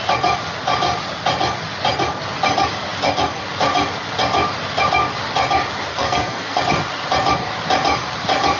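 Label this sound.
lathe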